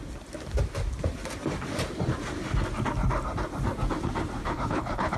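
A black Labrador panting quickly close by, starting about half a second in, with a few soft low thumps among the breaths.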